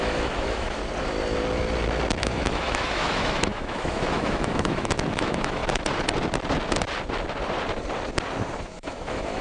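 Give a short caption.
Single-cylinder KTM motorcycle engine under way, its pitch climbing in several runs as it accelerates, with heavy wind buffeting on the microphone.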